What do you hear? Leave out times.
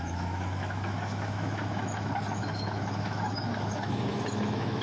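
Caterpillar D6R XL crawler dozer's diesel engine running under load, its pitch rising and falling as the revs change.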